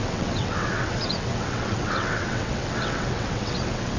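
Birds calling: four harsh, noisy calls in the middle, with short high chirps repeating about once a second.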